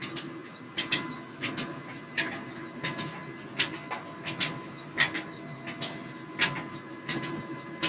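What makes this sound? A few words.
oil expeller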